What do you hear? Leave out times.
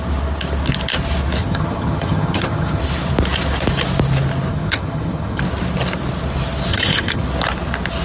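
Clear acrylic stamp being dabbed on an ink pad and pressed onto kraft paper tags: scattered light taps and clicks on the desk.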